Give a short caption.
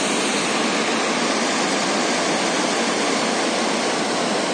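Glacial meltwater waterfall and the torrent below it rushing over boulders: a steady, loud rush of water.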